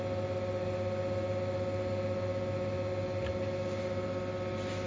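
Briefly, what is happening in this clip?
Reishauer RZ 362A gear grinding machine running under power, giving a steady hum with several steady tones.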